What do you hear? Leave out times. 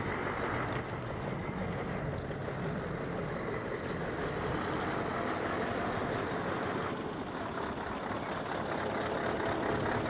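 Scania 143M 450 V8 truck driving slowly by and manoeuvring, its engine running steadily through a free-flowing exhaust.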